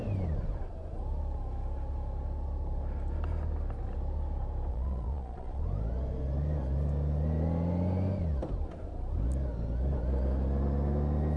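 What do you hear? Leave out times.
Vehicle engine under way on the road.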